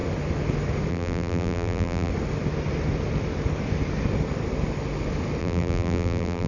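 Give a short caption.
Suzuki GSX-S1000GT's inline-four engine running at road speed with a steady drone under heavy wind rush.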